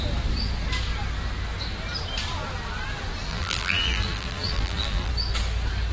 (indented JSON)
{
  "title": "Minzu Park, Taoyuan Dist. - Children play water area",
  "date": "2017-07-18 16:57:00",
  "description": "Children play water area, birds sound, traffic sound, Sewer construction sound",
  "latitude": "25.00",
  "longitude": "121.31",
  "altitude": "98",
  "timezone": "Asia/Taipei"
}